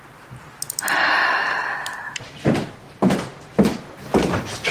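Footsteps of a person walking on a hard tiled floor, a step about every half second, starting a little over halfway through. Before them comes a hiss lasting about a second and a half.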